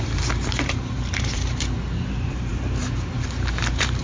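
Small plastic zip-top bags handled by hand, giving a few faint, scattered crinkles and light clicks.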